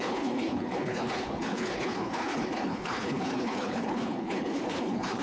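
Train running along the track: a steady rolling rumble with frequent, irregular clicks and clacks from the wheels on the rails.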